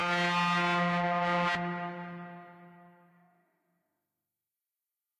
Truck Horn Long Length
I created this big truck sound by tunning a virtual electric guitar program. I feel it sound more good for horror genre. Its all free enjoy.
FREE
Big-Truck, Press-Horn, Transport, Truck, Long, Semi-Truck, Longer, Big, Trucker